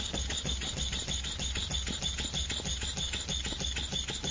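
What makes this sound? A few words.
model steam engine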